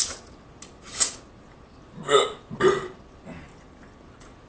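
Two sharp slurps as a man sucks the seasoning off a boiled shrimp, then a man's loud burp in two pushes about half a second apart.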